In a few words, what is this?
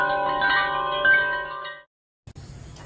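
rooster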